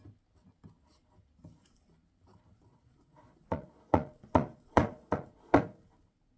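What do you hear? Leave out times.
A metal flour sifter rasping as flour sifts into batter.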